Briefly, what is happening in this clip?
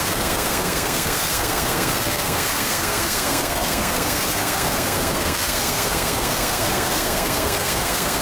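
A low hum.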